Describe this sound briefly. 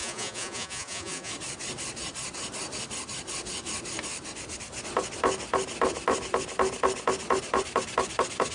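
Steel wool scrubbing back and forth over a wet, rusty steel axe head in quick, even strokes, pressed hard to take off surface rust.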